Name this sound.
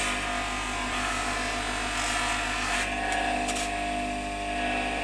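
bench grinder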